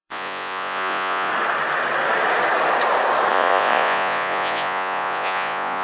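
Water falling in a tiered courtyard fountain, a steady rushing splash that cuts in suddenly just after the start.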